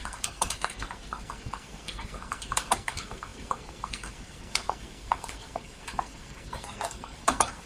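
Computer keyboard being typed on: quiet, irregular keystrokes coming in short runs with brief pauses between them.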